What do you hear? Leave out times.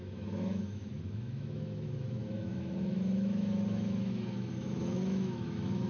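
Suzuki Jimny off-roader's engine revving up and down under load as it crawls through a deep mud rut, the pitch wavering with the throttle.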